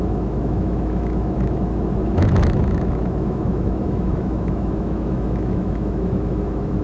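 Road and engine noise inside a moving car's cabin: a steady rumble, with a brief louder rush about two seconds in.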